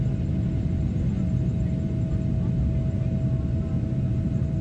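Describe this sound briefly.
Steady roar of a jet airliner's engines and airflow heard inside the passenger cabin during the climb after takeoff.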